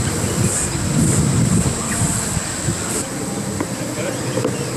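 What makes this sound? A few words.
golf putt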